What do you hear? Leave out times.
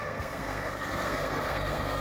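Diesel engine of a John Deere 6600 self-propelled sprayer running steadily with a steady higher hum over it, while its hydraulics work the spray boom out and up.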